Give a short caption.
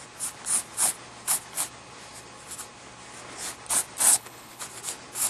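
A pen scratching across paper in short strokes as a drawing is inked. The strokes come irregularly, often in quick runs of two to five with short pauses between.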